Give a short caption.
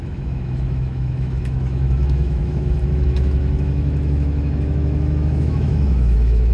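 Double-decker bus engine heard from inside the lower deck, running under load as the bus drives and accelerates. The low engine note shifts at gear changes, and a faint rising whine comes through as it picks up speed.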